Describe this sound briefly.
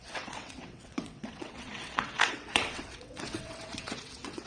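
Plastic bubble wrap crinkling and rustling in irregular bursts as a wrapped item is handled and pulled out of a cardboard box.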